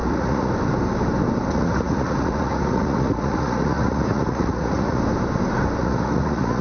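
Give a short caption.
Steady low drone of a drift-ice cruise boat's engine under way, with a constant rushing of water.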